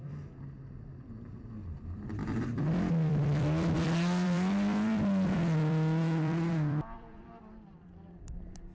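Rally car engine at high revs on a dirt stage. A car's engine is heard faintly at first. Then a car passes close at full throttle, its engine pitch rising and then falling, with a spray of dirt and gravel. This sound cuts off abruptly about six and a half seconds in, leaving a fainter engine further off and a couple of sharp ticks.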